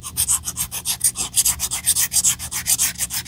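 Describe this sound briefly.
Fine sandpaper rubbing back and forth along the edge of a grained leather handbag in quick short strokes, a soft scratchy rasp with a few brief pauses, smoothing the dried repaired edge.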